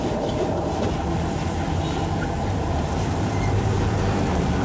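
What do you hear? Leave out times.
Stir-frying in a wok: a metal ladle scraping and knocking against the wok at an irregular pace, with the food sizzling, over a steady rushing background from the gas wok burner.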